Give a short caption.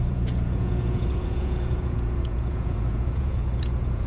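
Boat engine running with a steady low drone.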